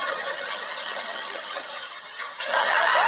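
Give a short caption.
A small group of people laughing.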